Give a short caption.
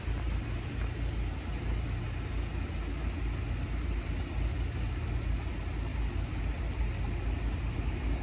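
Class 37 diesel locomotive's English Electric V12 engine approaching: a steady deep rumble that grows louder.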